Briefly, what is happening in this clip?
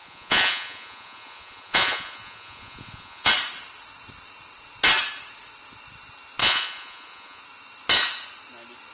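Hammer blows on the red-hot steel of a zweihander blade lying on a thick round steel block anvil.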